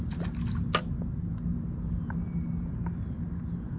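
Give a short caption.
Steady high insect drone over a low, even rumble.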